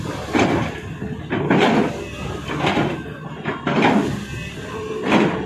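Tata Hitachi long-reach excavator digging, its engine and hydraulics working under load, with surges of scraping and grinding about once a second as the bucket works earth and stone.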